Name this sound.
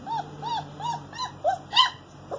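puppy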